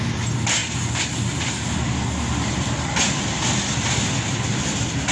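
A GEU-20 diesel-electric locomotive and its passenger coaches passing close by at speed: a loud, steady low rumble of engine and wheels, broken by sharp clacks of the wheels on the track, some in quick pairs about half a second apart.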